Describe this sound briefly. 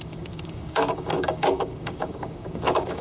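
Clicks, knocks and scrapes of hand tools and metal hardware as a loudspeaker is fastened into a wooden television cabinet.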